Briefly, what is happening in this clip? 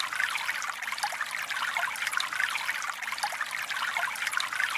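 Gentle flowing water trickling steadily, with many small splashes and no breaks.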